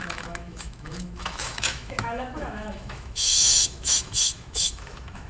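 A person shushing: one long hissed "shh" a little past halfway through, then three short ones in quick succession, after faint murmured voices.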